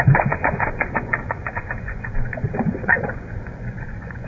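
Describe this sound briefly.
A dog lapping and licking water from a handheld portable water bottle: many quick, irregular wet clicks.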